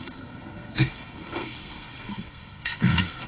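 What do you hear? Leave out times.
Handling noise as objects are moved on a cloth-covered table.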